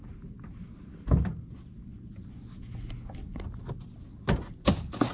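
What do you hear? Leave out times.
Knocks and thumps in a small fishing boat as a freshly caught panfish is put away in the fish box.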